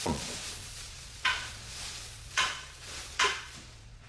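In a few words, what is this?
high heels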